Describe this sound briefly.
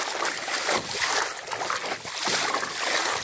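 Water splashing and lapping along the hull of a small sailing dinghy under way, with wind buffeting the microphone.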